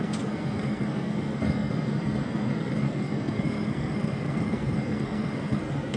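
Steady drone of ship's machinery, with a constant low hum under an even noise. Two faint clicks come, one just after the start and one near the end.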